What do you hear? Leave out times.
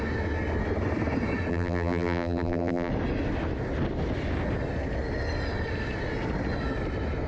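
Freight cars (flatcars and tank cars) rolling past close by: a steady rumble and clatter of steel wheels on rail, with a wavering high squeal from the wheels running through it.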